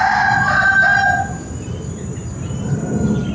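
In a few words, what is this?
rooster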